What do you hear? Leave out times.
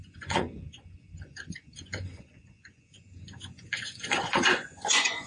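Hand tools clicking and clinking against the metal fittings of a brake line being unscrewed.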